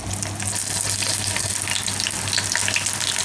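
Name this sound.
frying chicken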